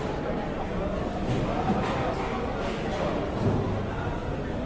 Ponta delgada, Azores-Portugal, market ambiance
ponta_delgada, vegetable market, people, random sounds